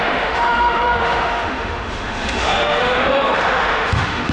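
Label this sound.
ball bounce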